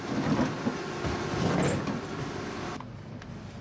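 Outdoor background noise with a few short clicks and knocks. It drops abruptly to a quieter, duller background about three seconds in.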